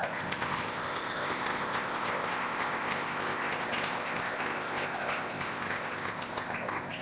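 Large audience of factory workers applauding in a hall: steady, dense clapping that starts right away and eases off near the end.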